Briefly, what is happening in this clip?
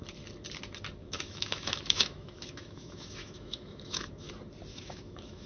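A trading card being slid into a clear rigid plastic toploader and handled.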